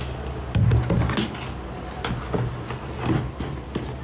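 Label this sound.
impact driver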